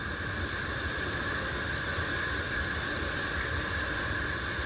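Steady shrill insect chorus sounding in two high pitches, over a low background rumble.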